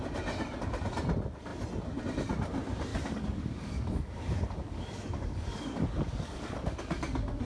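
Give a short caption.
BNSF double-stack intermodal well cars passing close by at speed: a loud, steady rush of steel wheels on rail with a rapid clickety-clack of wheels striking rail joints.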